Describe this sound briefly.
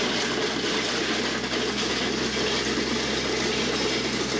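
A TYM compact diesel tractor's engine runs steadily while the Titan land plane it pulls scrapes and rattles over loose gravel and dirt.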